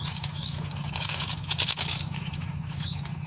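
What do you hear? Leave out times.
Steady high-pitched insect chorus.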